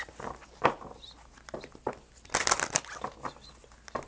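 A deck of tarot cards shuffled by hand: soft flicks and rustles of the cards sliding against each other, with a denser run of shuffling a little past halfway.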